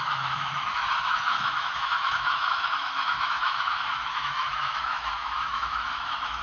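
Battery-powered Tomy Plarail EF63 toy locomotives running on plastic track: a steady, even whirring rattle from the motor gears and wheels.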